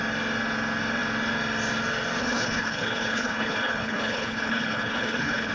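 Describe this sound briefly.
Ig-Max 1607 500W PC power supply running.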